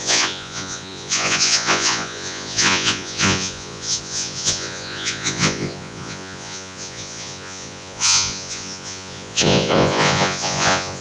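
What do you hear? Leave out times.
Irregular clicks, taps and scraping from gloved hands handling the opened DVR's metal chassis, cables and connectors. The clicks come in scattered groups.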